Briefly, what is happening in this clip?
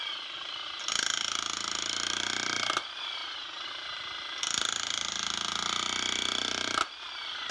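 Corded Makita 27 lb electric jackhammer with a spade bit hammering into soft soil full of small rocks.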